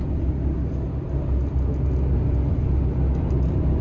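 Lorry cab interior while driving: steady low rumble of the engine and road noise.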